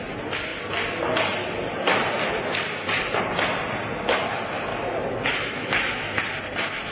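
Irregular thuds and taps from two Kalaripayattu fighters sparring barefoot, their footfalls and strikes coming in short uneven bursts, under a steady hiss and a faint steady whine.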